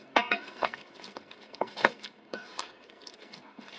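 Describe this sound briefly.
A spatula scraping chili seasoning off a plate and mixing it into raw chicken pieces in a stainless steel bowl.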